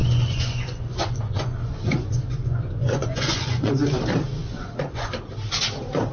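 Unpacking noise from a hard plastic tool case: scattered clicks, light knocks and plastic rustling as the accessories and cable of an electric demolition hammer are handled, over a low steady hum.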